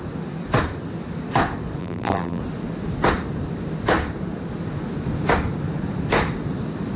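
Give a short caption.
Hammer blows driving nails into a wooden wall frame.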